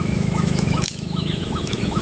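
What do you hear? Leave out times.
Steady outdoor chorus of animal calls.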